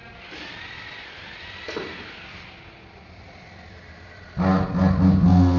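Handheld tile vibrator starting about four seconds in on a large porcelain floor tile, catching briefly and then running with a steady low hum, used to bed the tile into the mortar.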